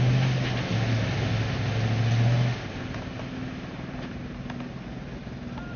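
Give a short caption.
Land Rover 101 Forward Control's V8 engine revving hard under load in deep mud, the note rising and falling.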